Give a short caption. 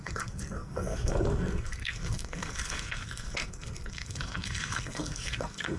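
Small dog chewing pieces of cooked steak: a run of quick, faint clicks and smacks.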